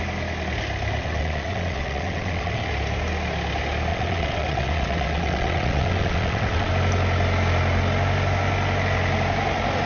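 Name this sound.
vehicle engine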